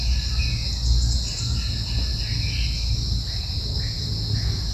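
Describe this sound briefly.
Steady high-pitched drone of insects, with many short bird chirps over it.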